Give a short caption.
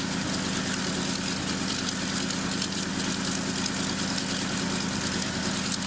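B-24 Liberator's Pratt & Whitney R-1830 Twin Wasp 14-cylinder radial engine running steadily on a test stand, propeller turning.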